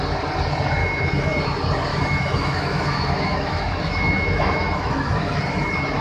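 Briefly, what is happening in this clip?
Steady din of sugar-mill process machinery running, with a thin high tone coming and going.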